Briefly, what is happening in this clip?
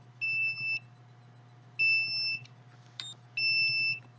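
Handheld electromagnetic-field meter sounding a high-pitched alarm tone as it is held against the body.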